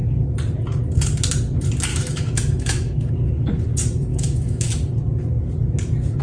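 Snow crab leg shells being cracked and picked apart close to the microphone: an irregular run of crisp clicks and cracks, thickest in the middle, over a steady low hum.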